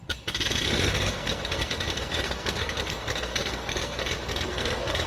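Piston engines of a light twin-engine airplane running at idle on the ground, the sound coming in abruptly about half a second in after a couple of clicks.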